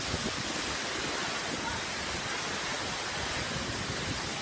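Strong storm wind and heavy rain in a steady dense rush, with gusts buffeting the microphone in irregular low rumbles.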